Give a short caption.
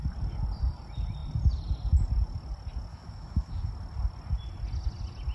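Outdoor countryside ambience: a steady high insect drone and birds chirping on and off, over a low fluctuating rumble.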